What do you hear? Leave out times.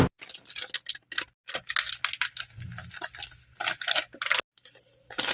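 A plastic sachet of gulaman (agar powder) crinkling as it is torn open.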